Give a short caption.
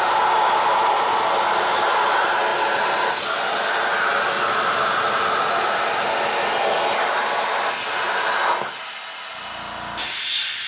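Hypertherm Powermax 30 XP plasma cutter on a CNC table cutting through the bottom of a steel NEMA 1 electrical enclosure.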